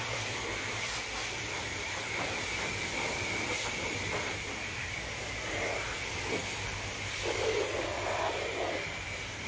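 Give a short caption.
High-pressure wash wand at a self-serve car wash spraying water onto a car's bodywork and wheel: a steady hiss of spray.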